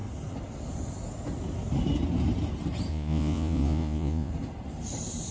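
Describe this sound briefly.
Class 43 HST power car's diesel engine pulling a test train out under power.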